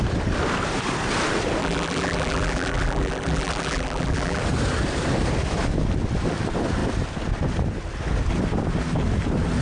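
Sea water rushing and splashing along a yacht's bow as it moves through choppy waves, with wind buffeting the microphone in gusts.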